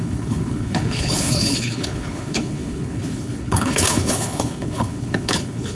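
Ballpoint pen scratching across paper, then a few light knocks and clicks, loudest about three and a half seconds in, as stationery on the desk is handled. A low steady hum runs underneath.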